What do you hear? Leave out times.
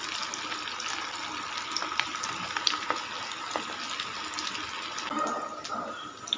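Corn kebabs deep-frying in hot oil.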